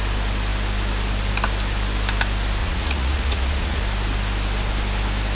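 A few faint, scattered computer mouse clicks over a steady low hum and hiss on the microphone.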